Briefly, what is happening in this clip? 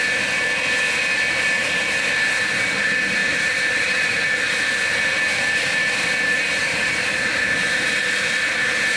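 F-4F Phantom's General Electric J79 turbojets idling on the ground: a steady jet roar with a high, unchanging whine.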